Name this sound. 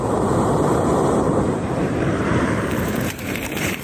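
wind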